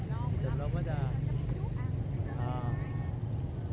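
Busy street-market ambience: several short voice calls and snatches of talk over a steady low rumble of passing motorbike traffic.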